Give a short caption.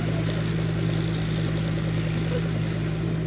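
Rice combine harvester's engine running, a steady drone that slowly fades over the stretch.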